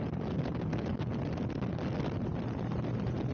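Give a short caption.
KTM 1290 Super Adventure's V-twin engine running at a steady cruise, mixed with heavy wind rush across the microphone.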